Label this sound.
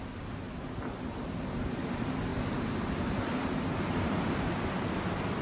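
ocean waves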